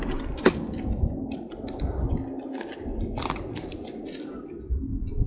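A run of light, irregular clicks and ticks, after a low wind rumble on the microphone in the first moments.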